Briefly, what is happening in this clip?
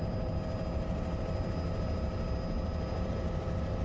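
Helicopter in flight heard from inside the cabin: a steady loud engine and rotor noise with several steady tones and a thin high whine.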